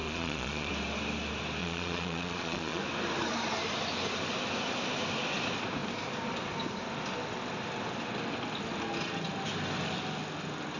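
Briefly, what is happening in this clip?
City bus running, heard from inside the cabin: steady engine hum and road rumble.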